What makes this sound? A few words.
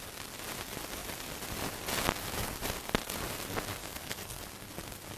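film noise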